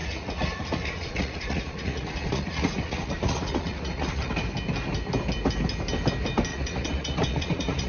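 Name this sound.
steam train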